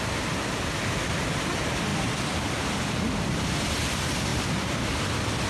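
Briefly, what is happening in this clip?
Rough sea surf breaking against rocky shore below, a steady rush with wind on the microphone adding a low rumble.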